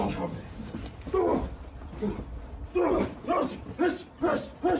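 A dog barking: a few scattered barks, then a quick run of about two barks a second from about halfway through.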